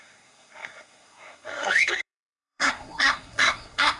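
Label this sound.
goose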